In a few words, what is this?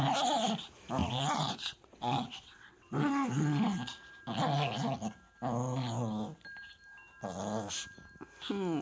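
dog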